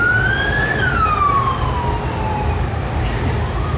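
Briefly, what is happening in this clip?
Emergency vehicle siren wailing in slow rising and falling sweeps, two full cycles, over a steady low rumble.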